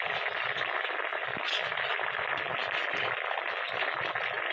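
Split green vegetable pieces cooking in a hot metal pan, bubbling and sizzling with a dense, steady crackle. The sound cuts off abruptly at the end.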